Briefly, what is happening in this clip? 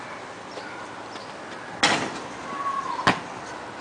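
Basketball thudding as it bounces on packed dirt and strikes the backboard and rim of a portable hoop during repeated shots: about a dozen sharp knocks at irregular intervals.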